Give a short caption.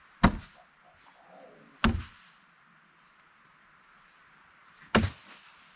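Cornhole bean bags landing on the boards.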